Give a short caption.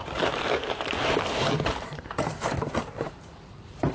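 A cardboard diamond-art kit box being opened and its contents handled: scattered sharp clicks and taps of the card.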